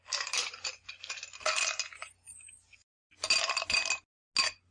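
Chunks of crushed ice handled with metal tongs and dropped into a glass tumbler of ice cubes, clinking and rattling against the glass in several bursts. The loudest burst comes a bit over three seconds in, and two short clinks follow.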